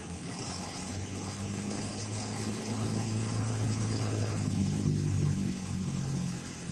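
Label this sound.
concrete mixer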